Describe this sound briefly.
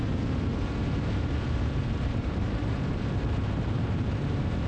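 Multicopter drone's motors and propellers humming steadily: a droning tone over rushing air.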